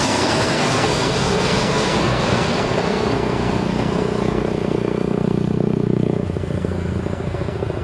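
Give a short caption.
Airbus A320-214's two CFM56 turbofan engines on landing approach passing low overhead.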